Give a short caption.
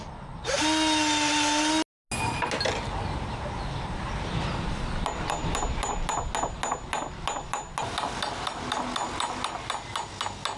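A cordless drill whines briefly as it bores into a knife handle.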